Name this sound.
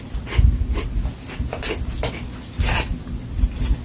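chewing crackers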